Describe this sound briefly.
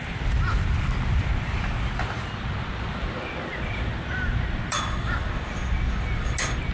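Outdoor ambience of birds calling, including crow-like caws, over a low wind rumble on the microphone.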